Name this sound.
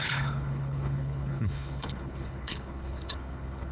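eyeglasses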